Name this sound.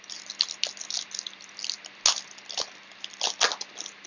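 card pack wrapper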